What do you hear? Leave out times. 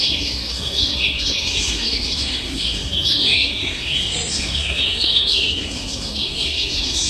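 A chorus of many birds chirping and calling together without a break, over steady low background noise.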